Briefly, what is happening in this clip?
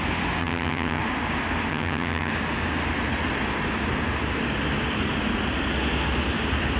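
Steady noise of road traffic passing on a busy multi-lane road, with a heavy low rumble.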